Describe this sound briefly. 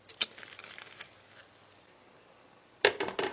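A rusty die-cast model car body set down in a plastic basin with a sharp knock.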